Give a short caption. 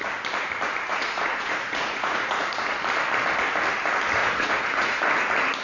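Audience applauding in a hall, greeting performers as they come on stage.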